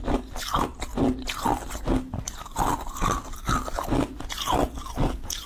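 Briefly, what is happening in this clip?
Ice cubes being bitten and chewed.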